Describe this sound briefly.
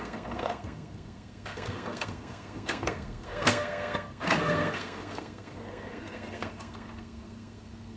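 HP Smart Tank 7000-series ink tank printer printing a photo.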